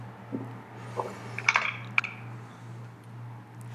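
A steady low electrical hum under room tone, with a few faint light clicks about a second and two seconds in.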